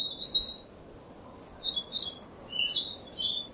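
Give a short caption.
Small birds chirping and twittering in short, high, quick calls throughout.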